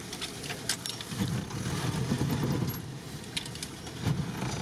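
UAZ off-roader's engine running, heard from inside the cab, swelling louder about one and a half seconds in and easing off again near three seconds, with scattered clicks and rattles.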